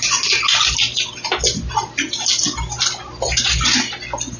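People chewing dried fish and rice and eating with their fingers, heard as a run of irregular soft clicks and wet mouth sounds.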